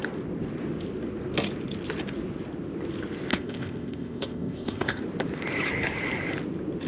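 Handling noise from a fishing rod and spinning reel held in gloved hands: scattered, irregular crunchy clicks over a steady low rumble of wind on the microphone. A brief hiss comes about six seconds in.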